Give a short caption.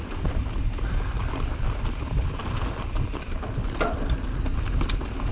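Wind buffeting the microphone of a mountain bike descending a dirt trail, with tyre crunch and scattered clicks and rattles from the bike over rough ground.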